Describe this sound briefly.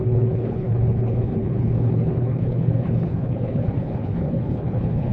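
Shanghai Transrapid maglev train heard from inside its driver's cab while under way: a steady rumble and rush, with a whine that climbs slowly in pitch as the train gathers speed.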